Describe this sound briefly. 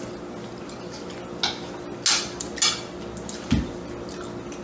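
Metal forks set down on china plates.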